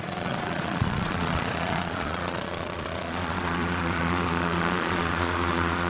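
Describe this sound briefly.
Several VeloSoleX mopeds' small two-stroke engines running as they ride past, a buzzing whose pitch bends up and down as each one goes by, over a steady low drone.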